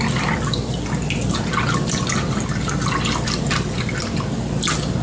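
Small wire whisk stirring a thin, milky liquid in a glass measuring cup: faint liquid sloshing with light scattered ticks of the wires against the glass, and one sharper tick a little before the end.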